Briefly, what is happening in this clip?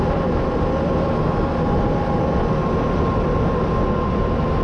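Can-Am Renegade 1000 ATV's V-twin engine running steadily while riding at a constant pace, a continuous rumble with a steady whine over it.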